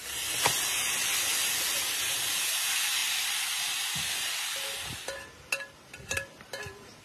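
A steady hiss for about five seconds, then a run of sharp clinks from kitchen utensils.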